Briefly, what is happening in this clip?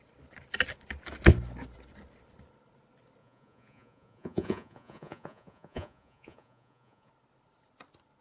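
Cat biting and tearing corrugated cardboard with its teeth.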